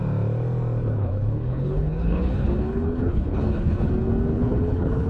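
2017 Honda VFR800's 90° V4 engine accelerating hard from a standing start. The engine note dips briefly, then climbs steadily. It breaks off at an upshift a little over three seconds in, climbs again in the next gear, and eases off near the end.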